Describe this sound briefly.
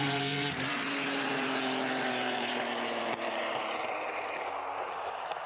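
1991 Lamborghini Diablo's V12 accelerating hard, heard from inside the cabin.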